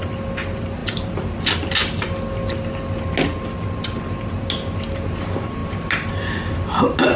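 Close-miked eating of seafood-boil prawns: sharp wet mouth clicks and small crunches about once a second over a faint steady hum, then a short breathy laugh near the end.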